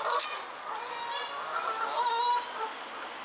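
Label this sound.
goose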